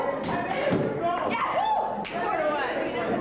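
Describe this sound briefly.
Voices talking and calling out over several hard knocks from a foosball game, the ball and rod men striking against the wooden table.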